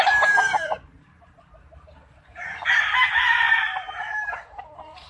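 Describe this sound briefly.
Gamefowl roosters crowing again and again, with short pauses and some clucking between the crows.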